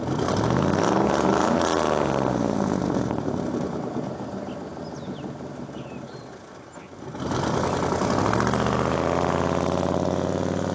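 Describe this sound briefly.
Pickup truck's 6.0 Vortec V8 driving past the camera several times.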